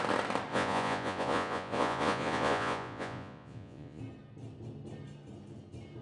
大仁街, Tamsui District, New Taipei City - Gongs and drums
Gongs and drums, Firecrackers
Zoom H2n MS+XY
New Taipei City, Taiwan, 28 February 2016